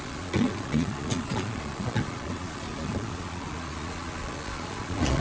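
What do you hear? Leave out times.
Scattered knocks and clatters of kitchen things being handled and set down, over a steady low hum.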